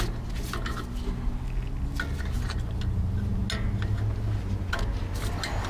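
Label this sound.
hand tool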